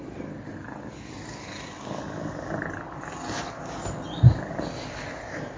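Domestic cat purring faintly and steadily as it rubs against a person's leg. A short low thump about four seconds in.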